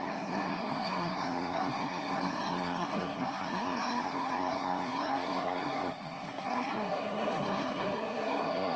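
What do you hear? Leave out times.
A 66cc two-stroke motorized-bicycle engine running under way.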